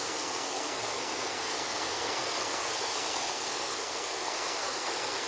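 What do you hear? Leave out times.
Ocean surf breaking and washing up over the sand, a steady rush of water with no let-up.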